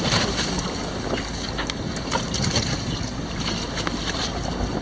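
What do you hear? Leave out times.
Wind buffeting the microphone and sea water washing against a fishing boat's hull, with several short louder rushes.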